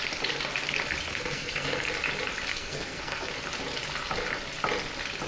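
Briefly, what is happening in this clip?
Cornflour-batter-coated puffed-rice and potato cutlets deep-frying in hot oil in a kadhai at medium heat: a steady crackling sizzle full of small pops.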